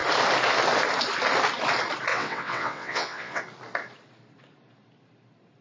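Audience applauding with a spread of hand claps, which thins out to a few last claps and stops about four seconds in.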